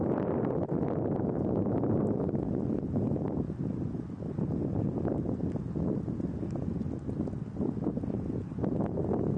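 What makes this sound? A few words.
wind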